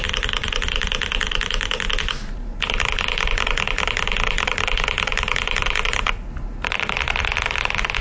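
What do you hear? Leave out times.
Typing on a MODE Eighty mechanical keyboard with lubed Lil' Tykes switches, an aluminium plate and GMK keycaps.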